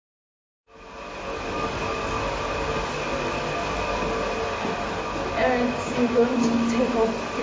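Steady whirring hum of an electric fan motor with a few steady tones in it, starting about half a second in. Faint voices and a few light clicks come in the second half.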